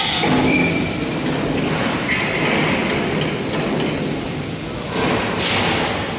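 Steady mechanical workshop noise in a truck factory hall, with a few knocks and hissing clanks of metal, the loudest just before the end.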